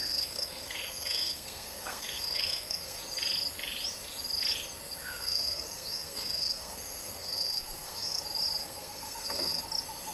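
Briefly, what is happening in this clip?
Insects chirping in a steady, pulsing chorus.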